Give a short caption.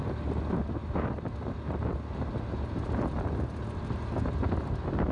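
A vehicle driving along a gravel road: a steady low rumble.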